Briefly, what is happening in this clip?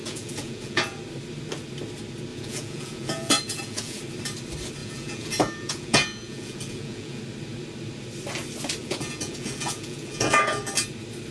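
Knocks and metallic clanks from a steel I-beam being handled and set against a concrete-block basement wall.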